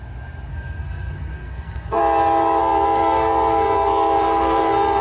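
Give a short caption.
Air horn of an approaching Norfolk Southern GE C40-9W diesel locomotive sounding three blasts.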